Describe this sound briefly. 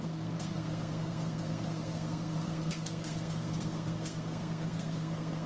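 Steady electric hum of commercial kitchen equipment.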